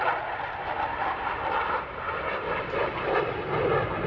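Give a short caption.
Panavia Tornado's twin Turbo-Union RB199 turbofan engines running loud and continuous during a hard banking turn and climb-out with afterburners lit.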